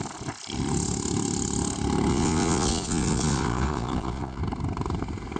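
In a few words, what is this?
mini bike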